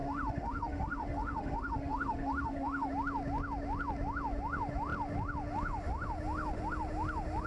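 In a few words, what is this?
siren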